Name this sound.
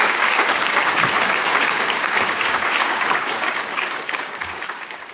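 audience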